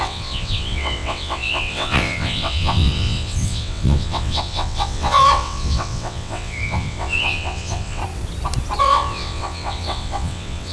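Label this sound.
chicken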